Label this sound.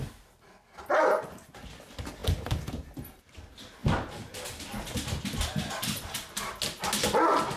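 dog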